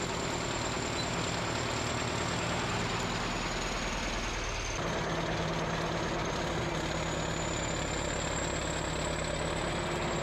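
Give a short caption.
Bulldozer's diesel engine running steadily as the machine works across weedy ground, with a high thin whine over the engine.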